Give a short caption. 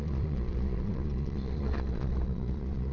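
Steady wind buffeting on a bike-mounted camera's microphone while riding at racing speed, about 22–26 mph, mixed with road noise.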